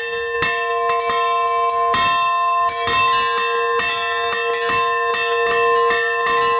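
Russian Orthodox church bells rung by hand from the belfry with ropes tied to the clappers: a quick, lively run of strikes on several small bells, several a second, with the bells' tones ringing on between the strokes. This is the festive ringing of Easter Week.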